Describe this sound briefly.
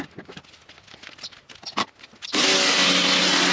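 Irregular short knocks and clatters.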